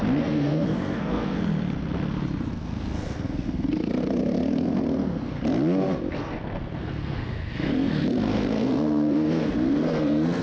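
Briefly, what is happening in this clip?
Kawasaki KX450F motocross bike's four-stroke single-cylinder engine, heard from on the bike, revving up and dropping back again and again as the throttle is worked, with a few short easings of the throttle.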